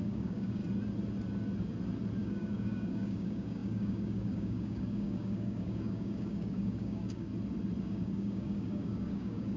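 Cabin noise of a Boeing 777-300ER taxiing: the idling GE90 engines make a steady low drone over the rumble of the wheels rolling on the taxiway.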